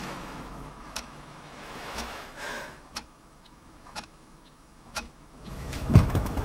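A clock ticking about once a second, faint. From about six seconds in, a low rumble swells with a single deep thump, the loudest sound here.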